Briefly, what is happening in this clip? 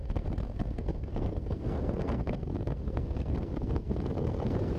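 Single-engine light aircraft's piston engine and propeller running steadily, with loud wind rushing past the open door. Near the two-thirds mark the engine hum gives way to heavy freefall wind buffeting the microphone.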